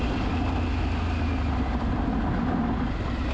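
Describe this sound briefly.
A vehicle engine running steadily while driving.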